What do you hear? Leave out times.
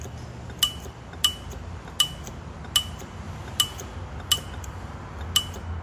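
Car A/C compressor's electromagnetic clutch clicking as its coil is switched on and off from a jump-start supply.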